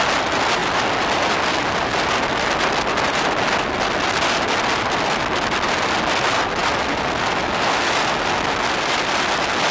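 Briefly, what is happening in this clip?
Steady rush of wind and running noise from a fast-moving passenger train, heard from an open coach window or door.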